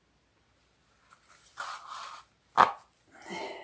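Waxed nylon thread drawn through the stitching holes of a leather sheath during hand saddle-stitching. Three short pulls come after about two seconds of quiet, the middle one the sharpest and loudest.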